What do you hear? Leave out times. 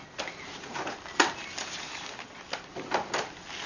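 Newspaper bedding crinkling and rustling under two-week-old Cairn Terrier puppies as they crawl over it, in scattered short crackles.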